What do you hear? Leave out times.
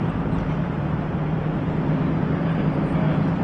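City road traffic.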